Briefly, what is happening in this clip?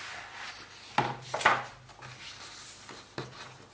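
Hardcover picture book being handled and its pages turned: rustling, swishing paper and the stiff board cover and pages knocking.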